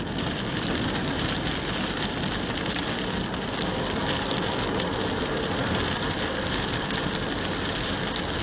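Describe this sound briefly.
Heavy rain drumming on a car's windshield and roof while driving on a wet highway.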